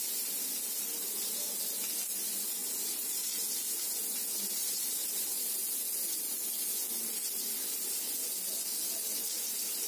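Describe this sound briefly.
Paneer and vegetable skewers sizzling on a hot flat pan over a gas burner: a steady hiss, with a few light clicks as the skewers are turned.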